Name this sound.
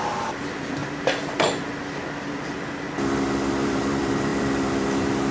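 machine hum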